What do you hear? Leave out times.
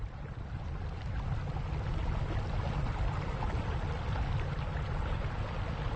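Water splashing from pool deck jets and a spa spillover.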